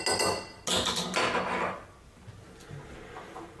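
Metal spoon clinking against a glass while muddling a cherry and sugar in its bottom: a quick run of ringing taps, then a second clatter about a second in.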